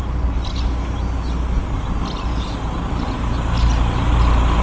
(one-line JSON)
{"title": "Ventspils, Latvia, street corner", "date": "2021-07-14 14:20:00", "description": "standing at the street corner", "latitude": "57.39", "longitude": "21.54", "altitude": "4", "timezone": "Europe/Riga"}